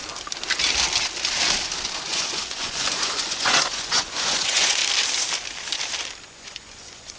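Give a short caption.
Rustling and crinkling of plastic and fishing gear being handled, in irregular bursts.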